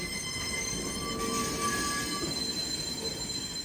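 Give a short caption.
R68 subway train rolling slowly through the yard's curves and switches: a steady low rumble, with high wheel squeal on the tight curves coming and going in several spells.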